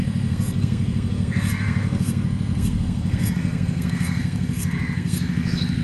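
A motor runs steadily with a low, rapidly pulsing drone. A few bird calls sound faintly over it, with higher chirps near the end.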